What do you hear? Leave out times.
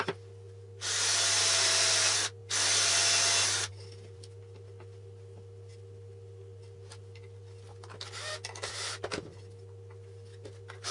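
Wooden jig parts being handled and fitted together on a workbench, with several loud bursts of rubbing and scraping noise.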